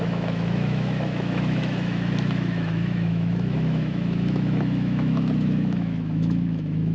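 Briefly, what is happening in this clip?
Off-road 4x4 engines running at low speed as the vehicles crawl along a rough dirt trail.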